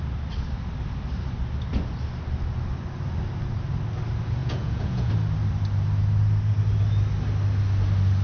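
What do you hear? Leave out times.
A steady low engine rumble with a few sharp clicks.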